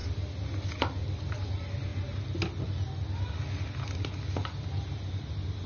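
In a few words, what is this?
juicer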